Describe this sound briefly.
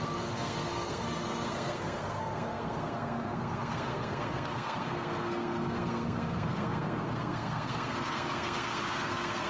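Hydraulic power unit of a 500-ton automatic scrap metal baler running steadily as the machine ejects a compressed bale of aluminum cans: a continuous machine hum with several held tones.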